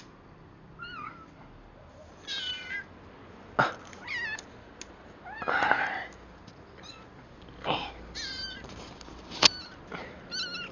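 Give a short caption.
Kitten meowing repeatedly: about eight short meows spread through, some bending up and down in pitch, with a few sharp clicks between them, the loudest click late on.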